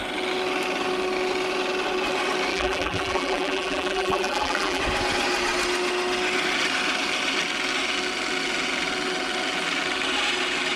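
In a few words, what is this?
garden shredder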